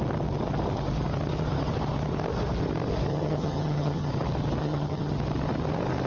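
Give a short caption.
Suzuki SV650's V-twin engine idling steadily.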